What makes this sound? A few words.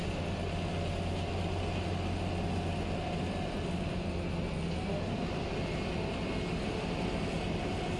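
bus engine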